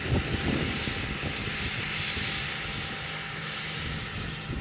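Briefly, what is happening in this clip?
A steady mechanical hum with a hiss over it, from equipment running while the jet engines have not yet started, with wind gusting on the microphone now and then.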